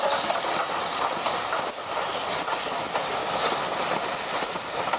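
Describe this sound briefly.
Steam-hauled train on the move close by, its wheels clattering over the rail joints against a steady hiss.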